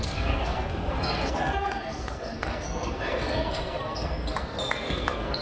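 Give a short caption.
Live sound of a basketball game: a basketball bouncing on the court and repeated sharp knocks of play, with voices of players and spectators, echoing in a large sports hall.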